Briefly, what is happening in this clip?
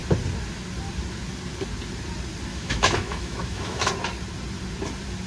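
Steady low rumble of a parked Boeing 737-700's cabin ventilation, with several sharp knocks and clacks of overhead bin doors being shut.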